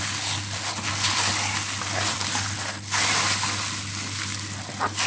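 A plastic spatula stirring and scraping crumbly glutinous rice flour dough in a bowl, with a plastic-gloved hand working the mix: a soft rustling hiss that swells about three seconds in.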